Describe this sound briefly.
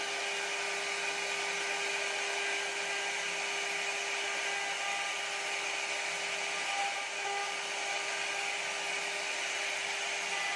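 CNC router spindle running steadily while its carving bit cuts a relief pattern into wood: a constant high whine over the hiss of the cut.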